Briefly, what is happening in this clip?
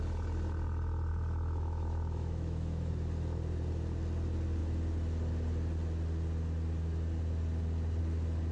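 Cessna 172's engine and propeller at full takeoff power, a loud steady drone heard from inside the cockpit through the takeoff roll and lift-off.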